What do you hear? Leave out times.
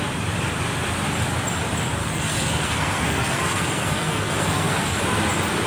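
Steady background road traffic noise with a low rumble, and a few faint clicks.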